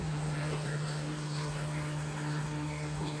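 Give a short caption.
Water trickling and bubbling through the plumbing of a rack of betta fish tanks, over a steady pump hum.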